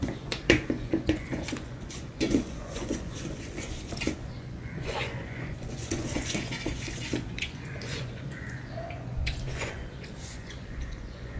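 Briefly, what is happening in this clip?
Close-up eating sounds: wet chewing, lip smacks and small irregular clicks as rice and curry are eaten by hand, with fingers mixing and scraping rice on a steel plate.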